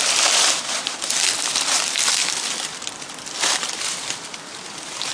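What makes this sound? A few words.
footsteps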